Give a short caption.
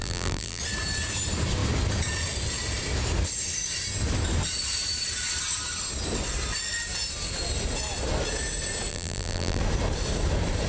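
Freight cars rolling past close by, their steel wheels running on the rails with a steady low rumble.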